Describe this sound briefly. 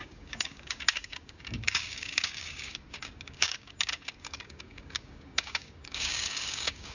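Plastic and die-cast toy cars clicking and clattering against one another and against a cardboard box as a hand rummages among them, with stretches of scraping rustle now and then.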